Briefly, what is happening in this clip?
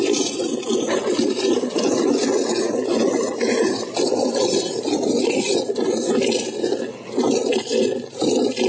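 Buffalo being milked by hand: jets of milk squirting from the teats into a steel pail of frothy milk in a quick, uneven run.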